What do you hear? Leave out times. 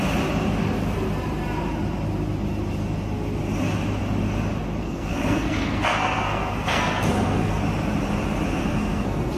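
Heavy vehicle engines, including a large forklift's, running steadily with a continuous low hum inside a ship's enclosed vehicle deck.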